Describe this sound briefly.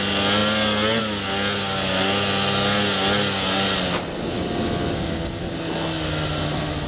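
Snowmobile engine running at steady high revs, heard from on board.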